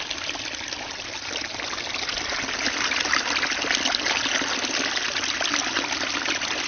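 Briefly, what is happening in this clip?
Sewer overflow: sewage spurting out from under a manhole cover and pouring over its rim onto the ground.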